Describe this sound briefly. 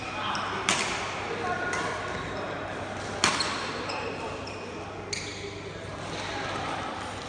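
Badminton rackets striking shuttlecocks.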